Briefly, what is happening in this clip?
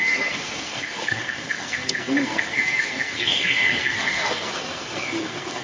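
A high-pitched chirping trill from a small wild animal in the background.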